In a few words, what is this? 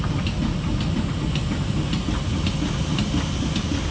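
ticking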